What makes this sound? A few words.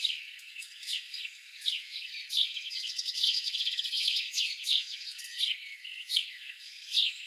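birds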